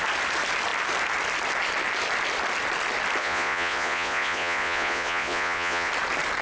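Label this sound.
applause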